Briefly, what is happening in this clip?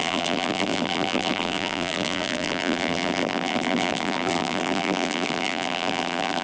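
Electric garden shredder running steadily while leafy branches are fed into its hopper and chipped.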